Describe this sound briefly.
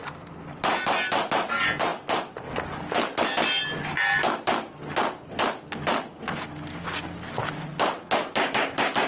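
Rapid semi-automatic pistol fire in quick strings of shots.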